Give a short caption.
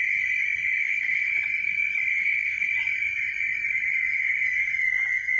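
Night chorus of insects and frogs.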